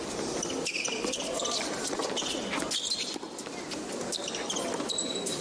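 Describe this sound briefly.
A tennis ball being bounced repeatedly on a hard court before a serve, short sharp knocks at uneven intervals, over crowd chatter and calls.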